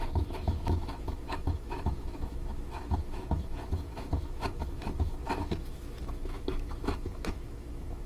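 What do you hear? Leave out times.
A 1/8 inch drill bit in a hand-turned pin vise, scratching as it is twisted into the wooden engine mount to start the screw holes: a faint, irregular run of small clicks and scrapes.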